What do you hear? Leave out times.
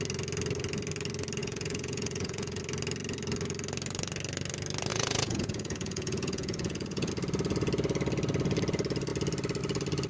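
Outrigger boat's engine running steadily under way.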